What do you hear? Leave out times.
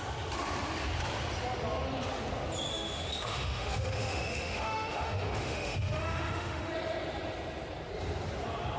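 Badminton rackets smacking shuttlecocks.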